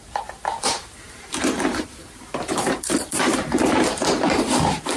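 Handling noises from a coated-cotton handbag and its hardware: light clicks of a metal strap clip, then rustling and clicking as the bag and its contents are moved about.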